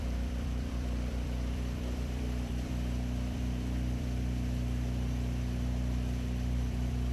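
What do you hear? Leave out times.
Motorboat engine running at a steady speed, a constant low drone.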